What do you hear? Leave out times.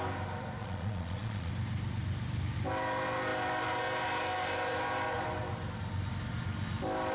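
Diesel freight locomotive horn sounding a series of long blasts with short ones between, the warning signal for a road crossing, over the low rumble of the approaching train's engines.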